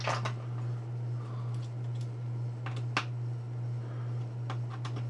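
Scattered light metallic clicks and taps of a hand driver and tooling being handled at the chuck of a benchtop mini lathe: a quick cluster just after the start, two more about two and a half seconds in, and a few faint ones near the end. A steady low hum underlies it.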